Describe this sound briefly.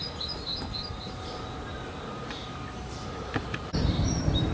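Small songbirds chirping in short, high, quick phrases, repeated several times.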